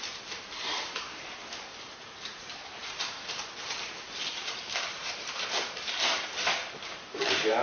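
A folded paper slip crinkling and rustling in short, irregular crackles as a child's hands unfold it; a voice comes in near the end.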